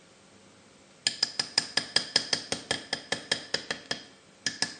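A spoon clinking against a glass mixing bowl while stirring batter: a quick run of ringing strikes, about five or six a second for nearly three seconds, then two more clinks near the end.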